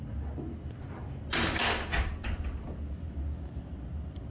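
A bathroom door being handled: two sharp knocks close together about one and a half seconds in, then a smaller one, over quiet room tone.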